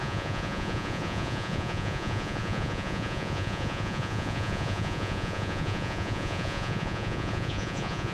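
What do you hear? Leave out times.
Steam locomotive 3801 running at speed, heard from on board: a steady, loud din of wheels on rail and running gear.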